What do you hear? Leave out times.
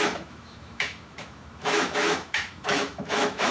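Wood being sawn by hand.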